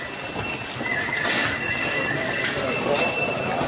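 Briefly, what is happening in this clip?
Ponies' hooves clip-clopping on a paved track, amid the voices of a crowd.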